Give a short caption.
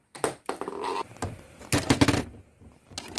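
Plastic toy pieces knocking and clattering on a wooden shelf as hands move them about.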